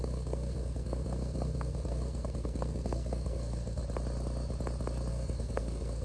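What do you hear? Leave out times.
BMW E92 started for the first time through a newly installed exhaust.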